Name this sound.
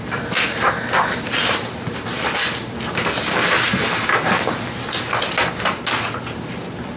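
rustling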